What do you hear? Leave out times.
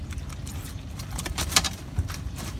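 Sharp knocks and clatters from a landing net's metal hoop and handle being handled against the boat while a fish is worked out of the mesh, a few at a time.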